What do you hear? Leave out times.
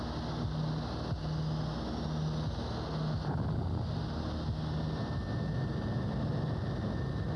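SR-71 Blackbird's Pratt & Whitney J58 jet engine spooling up.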